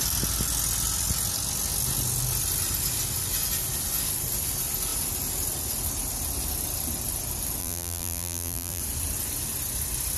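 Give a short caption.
Small live-steam vertical-boiler model locomotive running along garden track.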